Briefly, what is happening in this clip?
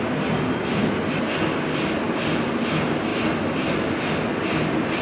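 Tea-processing machinery running: conveyor belts, leaf-cutting machines and shaking sifting trays.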